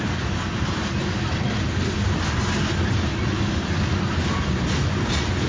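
Loaded covered hopper cars of a grain train rolling past: a steady, even rumble of steel wheels on rail, with a few faint clicks.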